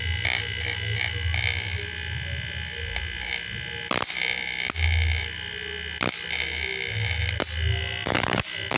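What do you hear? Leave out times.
Electrical arcing from a wire tapped against a steel plate, shorting the supply to test its protection circuit: bursts of sharp spark crackles come in clusters. Between them a low electrical hum swells and fades, and a steady high buzzing tone runs throughout.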